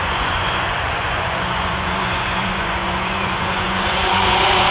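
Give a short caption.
Steady rush of road traffic close by.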